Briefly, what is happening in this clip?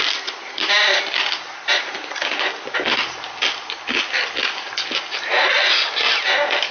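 Crunching of a hard puffed snack being chewed close to the microphone: many short, irregular crackles.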